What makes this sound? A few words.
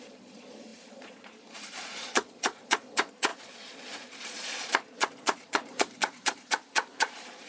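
knife chopping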